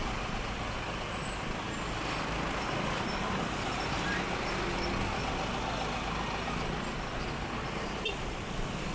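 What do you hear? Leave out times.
Steady traffic noise from a slow queue of motorcycles and dump trucks, their engines idling and running at low speed close by.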